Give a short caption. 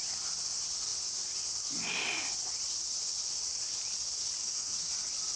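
A steady, high-pitched insect chorus drones throughout.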